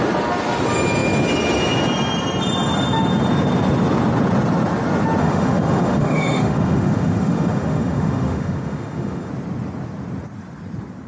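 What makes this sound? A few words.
noise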